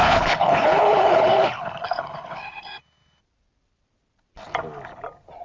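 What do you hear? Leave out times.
FPV quadcopter's brushless motors and propellers whining loudly, close to the onboard camera, their pitch sliding down and up as the throttle changes.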